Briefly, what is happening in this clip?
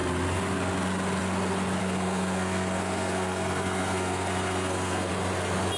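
2009 Kubota L4740 compact tractor's four-cylinder diesel engine running as the tractor is driven about.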